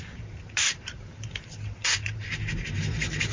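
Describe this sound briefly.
Paintbrush bristles scrubbing across dampened linen fabric, faint and scratchy.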